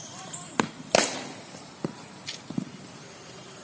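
Cricket ball and bat knocks during net practice: two sharp cracks close together about a second in, the second the loudest, then a few fainter knocks.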